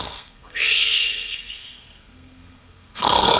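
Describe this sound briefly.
A woman's pretend snoring, imitating a sleeping tiger: a rasping snore, a softer breathy out-breath.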